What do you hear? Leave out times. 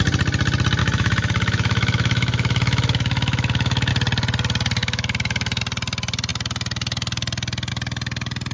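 Single-cylinder diesel engines of two-wheel walking tractors running steadily under load as they haul trailers of rice sacks.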